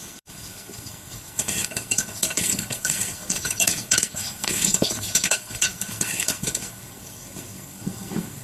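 Metal spoon stirring tomato sauce in a ceramic bowl, clinking and scraping against the bowl in quick, irregular taps that thin out about six and a half seconds in.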